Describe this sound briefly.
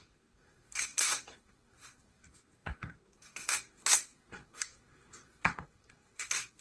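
Handheld vegetable peeler shaving a raw carrot in short, sharp scraping strokes at uneven intervals, about a dozen of them.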